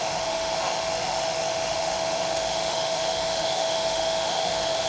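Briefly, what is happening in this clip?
Hand-held electric hair dryer running steadily: a constant rush of blown air with a steady whine that does not change.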